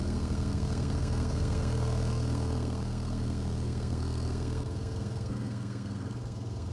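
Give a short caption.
Rockville K9 V3 12-inch subwoofer playing a low bass test tone of about 40 Hz at around 1,000 watts RMS, a loud continuous drone.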